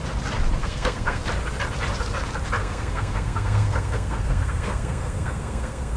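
A dog panting fast and close by, a quick, steady run of short breaths, over a low steady rumble.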